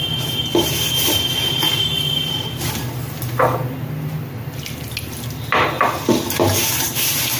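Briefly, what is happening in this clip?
Gram-flour dough being mixed and kneaded by hand in a stainless steel bowl, with a few sharp clinks and knocks against the steel scattered through.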